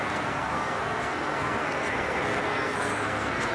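Douglas C-47 Dakota passing overhead, the steady drone of its twin radial piston engines under a wash of outdoor noise.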